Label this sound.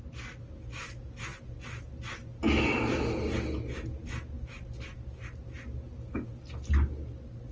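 safety razor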